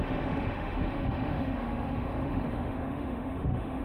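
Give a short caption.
Freight train rolling along steel rails: a steady rumble and hum with scattered wheel clicks, fading steadily as the train moves away.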